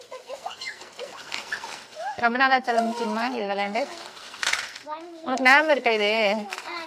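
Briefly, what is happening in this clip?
A young child talking in a high voice, with the rustle of a plastic bag and the light clatter of plastic toy train track pieces being tipped out and handled.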